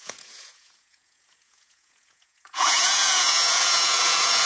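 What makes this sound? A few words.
chainsaw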